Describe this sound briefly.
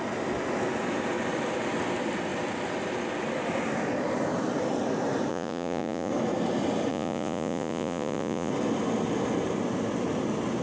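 Dyna-Glo Delux propane forced-air (torpedo) heater running.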